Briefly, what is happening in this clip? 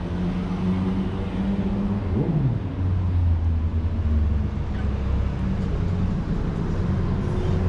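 City street traffic.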